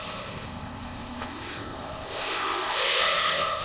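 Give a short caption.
Two Bugs 8 Pro racing quadcopters, rebuilt on Wizard X220 frames, whining as they race about overhead, the pitch of their motors and propellers rising and falling with each throttle change.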